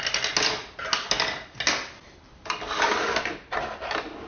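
3D-printed plastic router template plates sliding and scraping across a perforated workbench top, with light clacks as they knock together and are set down. The handling comes in two bouts, with a short pause in between.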